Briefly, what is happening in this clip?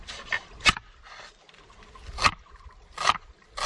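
Water trickling and splashing, with rubbing and scraping handling sounds and a run of sharp knocks, typical of food being washed and prepared by hand.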